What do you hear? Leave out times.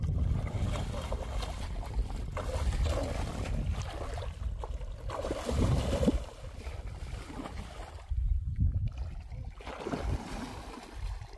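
A large hooked rohu thrashing and splashing at the surface of shallow water as it is played in on a rod, with the water sloshing in uneven surges.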